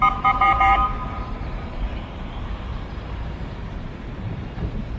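A vehicle horn tooting several times in quick succession for about a second, over steady street traffic rumble.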